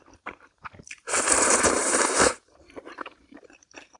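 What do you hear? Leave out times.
Close-miked mukbang eating of jjamppong.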